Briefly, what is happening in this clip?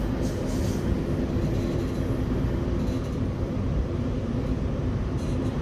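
RER B electric commuter train heard from inside the driver's cab, running through a station without stopping: a steady rumble of wheels on rail with a low steady hum. Several brief high hissing bursts come and go over it.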